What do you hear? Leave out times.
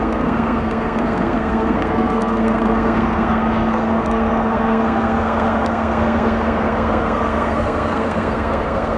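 Diesel engine of a Class 43 HST power car running with a steady drone and hum as the train moves slowly past.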